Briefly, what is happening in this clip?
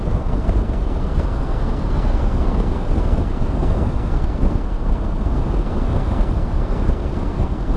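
Steady wind rush buffeting the microphone over the running engine and road noise of a Yamaha Super Ténéré parallel-twin adventure motorcycle cruising at highway speed.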